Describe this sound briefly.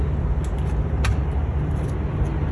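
A squirrel's claws clicking and scratching on a cardboard box, in scattered light ticks over a steady low background rumble.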